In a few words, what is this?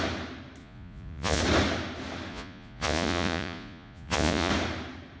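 rifle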